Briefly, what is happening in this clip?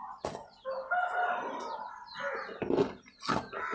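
Sharp crunching cracks of teeth biting into a small fired-clay diya lamp.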